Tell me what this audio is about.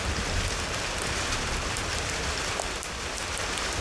Sound effects > Natural elements and explosions
RAIN steady rain with dripping water on coy mat
Steady rain falling onto a metal roof with water dripping from overflowing gutters onto a coy mat